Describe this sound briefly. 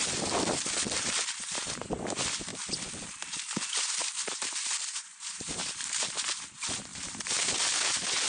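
Boots crunching through deep snow in uneven steps, mixed with knocks and rustles of gear being handled.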